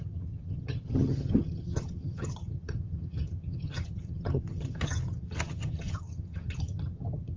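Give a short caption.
A slice of pizza being bitten and chewed close to the microphone: faint, irregular crunches and mouth clicks over a steady low hum.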